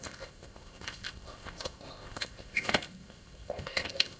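A person chewing a mouthful of rice and soya chunk curry, with scattered short wet mouth clicks and smacks; the sharpest come about three seconds in and again near the end.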